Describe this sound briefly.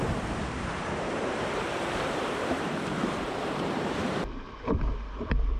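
Whitewater rapids rushing as a canoe runs them, waves breaking and splashing against the hull, with wind buffeting the microphone.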